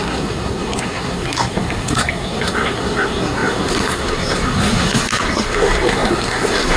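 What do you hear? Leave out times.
Iberian lynx feeding on a fresh mouflon kill: irregular crunching and tearing at the carcass.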